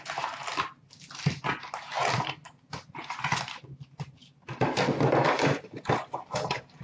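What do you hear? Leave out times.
Cardboard hobby box torn open and foil hockey card packs rustling and crinkling as they are lifted out and stacked, in short irregular bursts.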